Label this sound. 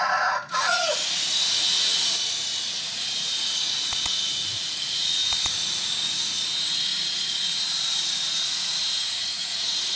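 car polisher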